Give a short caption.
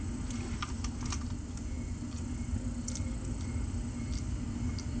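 Steady low background hum with a few faint, short clicks.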